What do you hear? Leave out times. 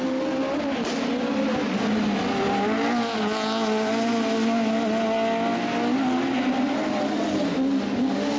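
Rallycross race car engines running hard, the pitch climbing and dropping again and again with throttle and gear changes as cars race past.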